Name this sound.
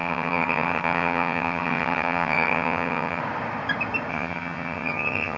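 bird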